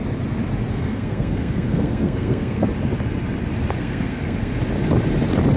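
Steady tyre and wind noise inside a Toyota sedan's cabin, the car coasting in neutral at highway speed.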